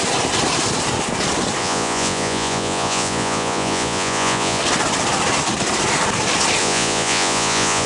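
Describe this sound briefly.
Steam-hauled passenger train running at full speed, heard from an open carriage window: a loud, steady rush of air and the rolling noise of the coaches' wheels on the rails.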